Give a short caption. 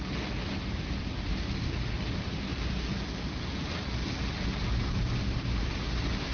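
Heavy rain pelting a moving vehicle and its windscreen, heard from inside the cabin as a steady hiss over the low hum of the engine and tyres on the flooded road.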